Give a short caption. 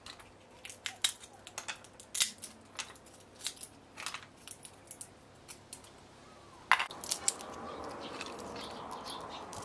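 Walnuts being shelled by hand: a long, irregular run of sharp cracks and snaps as the shells break and pieces are picked off, with kernels dropping into a stainless steel bowl.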